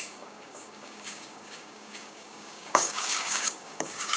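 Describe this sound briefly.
Kitchen prep sounds on a stainless steel mixing bowl: a measuring cup knocks against the bowl with a short metallic ring.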